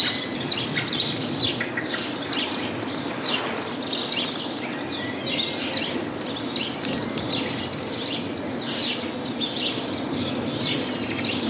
Sainte-Marie-de-Ré, France - Sparrows
In the small center of Sainte-Marie-de-Ré, sparrows are singing and trying to seduce. The street is completely overwhelmed by their presence. During the recording, the bell, ringing 8:30 pm.
May 2018